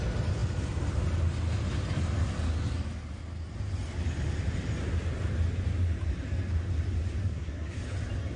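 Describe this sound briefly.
Union Pacific double-stack intermodal freight train passing at speed, its wheels running steadily over the rails.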